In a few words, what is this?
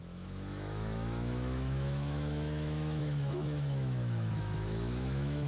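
motorcycle engine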